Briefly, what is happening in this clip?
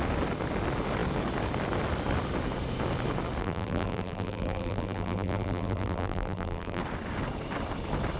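Yamaha Fazer motorcycle riding along a wet road: the engine runs steadily under the rush of wind on the microphone and the hiss of tyres through water.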